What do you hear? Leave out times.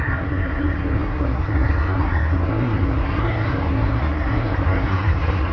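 Airbus A320-200 jet engines spooling up and running at high thrust on the takeoff roll.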